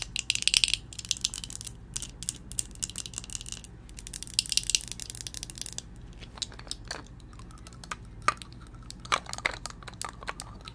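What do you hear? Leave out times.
Close-miked ASMR hand sounds: fingers and long nails tapping, scratching and handling makeup containers, giving dense crackling and clicks.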